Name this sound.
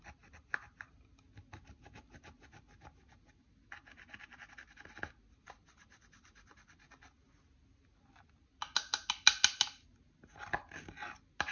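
slime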